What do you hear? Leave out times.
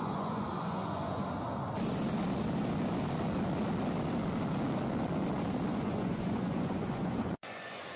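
Jet airliner engines at high power close by: a loud, steady rushing noise of jet blast.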